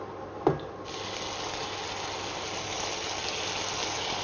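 Ground raw onion paste hitting hot oil with cumin seeds and starting to sizzle about a second in. The sizzle is a steady hiss that slowly grows louder. A short knock comes just before it starts.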